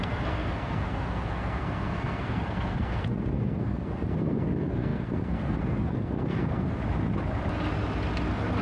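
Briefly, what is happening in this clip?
Heavy machinery engines running with a steady low hum, with people's voices underneath; the sound changes abruptly several times.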